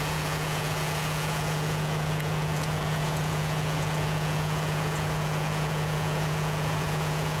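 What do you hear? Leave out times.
Heavy truck's diesel engine running steadily, heard from the cab, over a constant hiss of road noise.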